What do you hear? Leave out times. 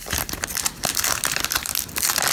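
Foil trading-card pack wrapper crinkling as it is handled and torn open by hand.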